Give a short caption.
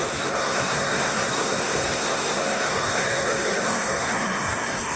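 JK-8 1000 W handheld vacuum cleaner running steadily while its brush nozzle sucks up paper scraps.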